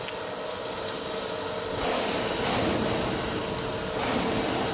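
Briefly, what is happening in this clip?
Wire-cut EDM machine running: a steady hiss of flushing dielectric liquid over a steady electrical hum.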